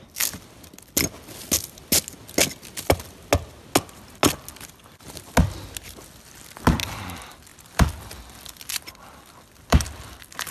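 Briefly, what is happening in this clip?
Hatchet chopping into the trunk of a thin pine near its base.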